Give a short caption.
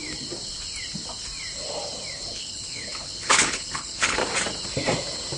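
A steady, high-pitched chorus of night insects, with scattered knocks and metallic clinks from work on a motorcycle's rear wheel.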